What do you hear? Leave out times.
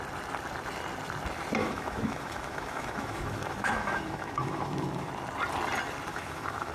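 Drumstick pieces in a tomato and mustard-seed gravy simmering in a pan, a steady bubbling sizzle.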